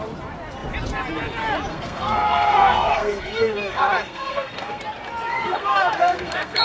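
Several voices shouting and calling at once on a football field, without clear words, swelling to their loudest about two seconds in.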